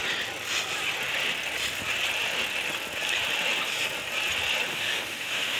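Handmade metal cart on bicycle-type wheels rolling along a paved path: a steady hiss from the tyres, with a few faint ticks and rattles from the wheels and frame.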